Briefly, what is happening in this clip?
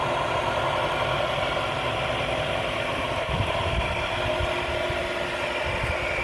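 Steady hum of an electric motor-driven honey pump running.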